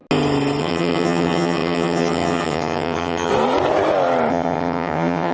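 Car engine at a drag race running hard at high revs, cutting in suddenly just after the start; about three and a half seconds in its pitch sags and then climbs back up.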